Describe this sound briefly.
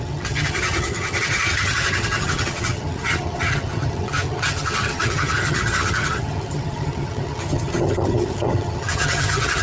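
Watercolor brush working on paper: soft, scratchy brushing swishes, with about five dull knocks at intervals.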